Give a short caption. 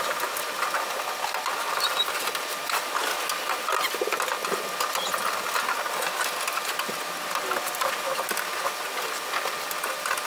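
Scattered light clicks, taps and knocks of a furnace air filter being handled and slid into place inside the furnace cabinet.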